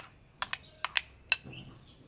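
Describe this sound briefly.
Kitchen utensils clinking.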